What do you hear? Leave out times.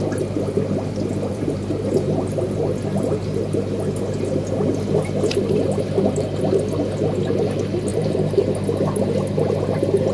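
Steady bubbling and gurgling of water over a low, steady hum.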